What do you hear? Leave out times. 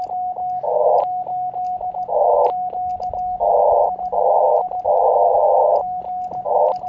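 Morse code sent with full break-in on an Elecraft KX2 transceiver: a steady sidetone near 700 Hz while keying, with the receiver's narrow band of hiss cutting back in between characters and words. It plays through a small external speaker.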